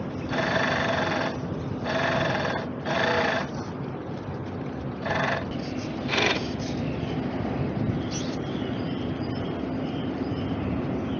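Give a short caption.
Small outboard motor of a model boat running steadily, with water washing past the hull.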